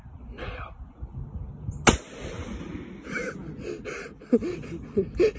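A single loud, sharp shot at a wild turkey about two seconds in, followed by a run of short scuffing knocks and a few brief calls.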